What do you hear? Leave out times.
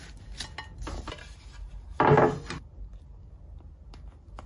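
Plastic wrapping rustling.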